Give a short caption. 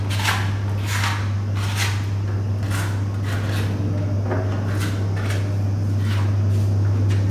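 A hand scraper pressing and scraping wet grout into the joints of a terracotta brick-tile wall cladding, in short, irregular strokes, about ten of them. A steady low hum runs underneath.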